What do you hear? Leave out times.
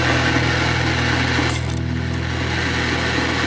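Drill press spinning a homemade sanding drum with a red sanding sleeve while plywood is sanded against it: a steady motor hum under a rasping sanding noise that swells and eases as the wood is pressed and moved.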